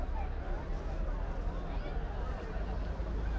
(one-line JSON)
{"title": "Šentilj, Spielfeld, Slovenia - exodus", "date": "2015-10-24 14:42:00", "description": "people after their long paths and many borders, again waiting to continue north\nafter many years of quiet, forgotten checkpoint territory, old border crossing is filled with refugees, police and army, area transformed into huge guarded camp, border exists again ...", "latitude": "46.69", "longitude": "15.65", "altitude": "296", "timezone": "Europe/Ljubljana"}